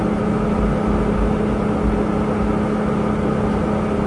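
Steady low hum over a faint rumble and hiss: constant background machine or room noise, with no distinct event.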